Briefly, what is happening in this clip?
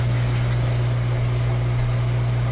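Aquarium aeration running: a steady low hum of an air pump with the bubbling hiss of air streams rising through the water.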